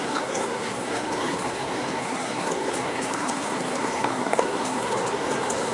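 Aquarium water trickling and dripping steadily, with many small splashes. There is a sharp click right at the start and a few faint clicks about four seconds in.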